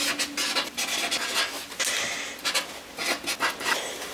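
Marker pen writing on a strip of paper: a run of short, irregular scratchy strokes as letters are drawn.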